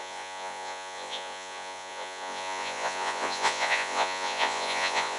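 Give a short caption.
Starch-coated chicken pieces deep-frying in hot oil.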